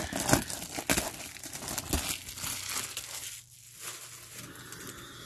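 Plastic shrink wrap being torn and crumpled off a trading-card hobby box, a dense run of crinkling for about three seconds that then fades to lighter handling of the plastic.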